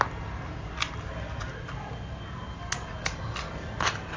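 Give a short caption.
About ten sharp plastic clicks and knocks, spread unevenly, as a used 7.2 V cordless drill is handled and its trigger tried. The motor does not run: the trigger switch is stiff and seized.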